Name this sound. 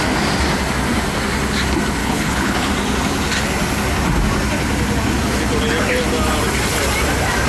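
siren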